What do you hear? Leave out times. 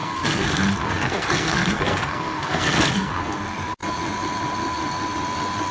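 A few knocks and clicks as the pine workpiece is set against the fence and clamped.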